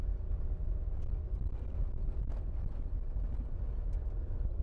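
Iveco Daily 4x4 camper driving, a steady low engine and road rumble with a faint steady hum above it.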